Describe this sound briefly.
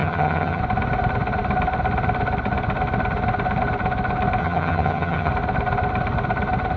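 Honda Shadow V-twin cruiser idling steadily at a standstill, heard close up from a camera mounted on the bike.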